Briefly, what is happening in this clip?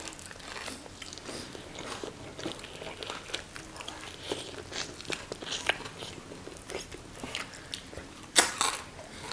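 Close-miked chewing and crunching of fried tilapia: irregular wet mouth clicks and smacks with crisp crunches.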